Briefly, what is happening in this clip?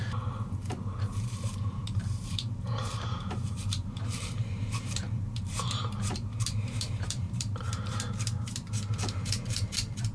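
Five-blade razor cartridge scraping through stubble and shaving cream on the jaw and neck.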